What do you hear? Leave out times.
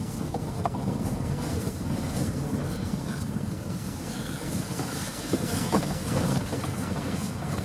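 Steady low rumble of a car's engine and tyres on a rough, snow-covered mountain track, heard from inside the cabin.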